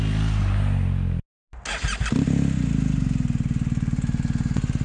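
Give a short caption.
BMW R 1250 GS's 1254 cc boxer twin through an Akrapovič exhaust with the dB killers removed, running and being revved: steady stretches alternate with throttle blips whose pitch rises and falls back. The sound comes in several short pieces, each ending in an abrupt cut.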